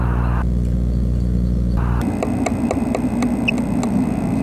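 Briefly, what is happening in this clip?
Red-breasted nuthatch nestlings shuffling and scratching inside the nest cavity, a run of small clicks and scrapes.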